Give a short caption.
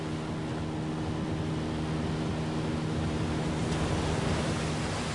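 Small motorboat's engine droning steadily over the rush of its wash and wind.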